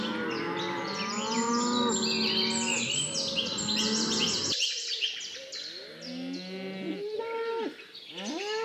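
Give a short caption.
A herd of cattle mooing, many calls overlapping, with birds chirping busily over them.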